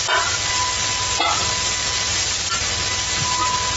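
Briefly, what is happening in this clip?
Badminton rackets striking a shuttlecock during a rally.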